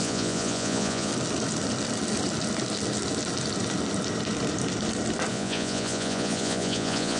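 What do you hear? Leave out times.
Ground-beef burger patties sizzling steadily in hot oil in a nonstick frying pan, with a few faint clicks.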